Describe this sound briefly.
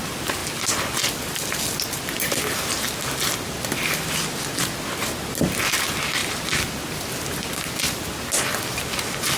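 Fluffy slime with foam beads mixed in, being kneaded, stretched and folded by hand in a glass dish: irregular sticky crackles and pops, with a few louder pops here and there.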